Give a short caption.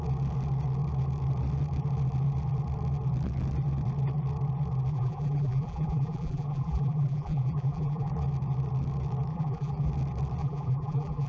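A steady, unchanging low drone of a moving vehicle, holding the same pitch with no breaks or events.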